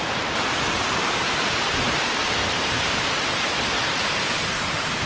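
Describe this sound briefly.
Small waterfall rushing: a steady, even hiss of falling water.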